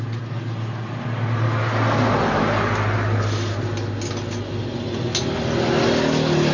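A motor vehicle engine running, growing louder with its pitch rising about five and a half seconds in, with a few sharp metal clicks around the middle.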